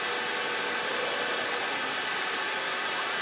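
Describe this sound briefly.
Steady rushing air from a motor-driven fan, with a faint even hum under it.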